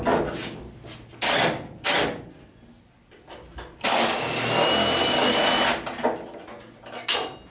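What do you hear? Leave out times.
Cordless 3/8-inch driver run in short bursts.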